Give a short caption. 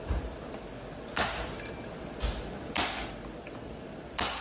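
Heavy meat cleaver chopping into a sheep's head on a wooden butcher's block.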